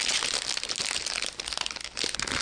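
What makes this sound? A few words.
food packaging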